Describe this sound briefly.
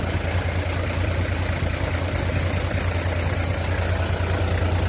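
Mitsubishi Fuso Fighter truck's 6D17 straight-six diesel engine idling steadily.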